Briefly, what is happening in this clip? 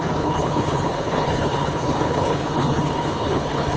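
Fire engine's diesel engine running its pump to supply hose lines: a loud, steady engine drone with a constant high tone over it.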